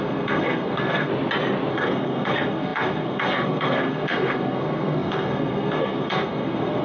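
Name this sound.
metal file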